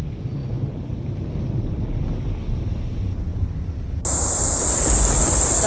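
Outdoor sound of a rain-flooded street: a low rumble of wind on the microphone and passing traffic. About four seconds in, a steady high-pitched chirring of crickets starts abruptly.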